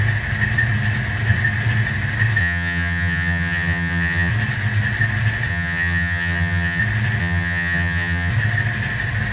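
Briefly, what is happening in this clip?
DCC sound decoder in an HO-scale Kato GE AC4400CW model locomotive playing a steady diesel idle through the model's small onboard speaker: a low engine drone with a thin high whine above it.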